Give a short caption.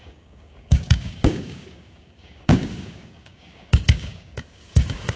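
Fireworks going off.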